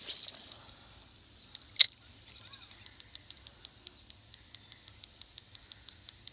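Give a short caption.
Spinning reel at work.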